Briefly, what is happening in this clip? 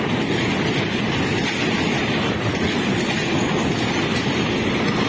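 Goods train of enclosed automobile-carrier wagons running past close by, with a loud, steady noise of steel wheels on the rails.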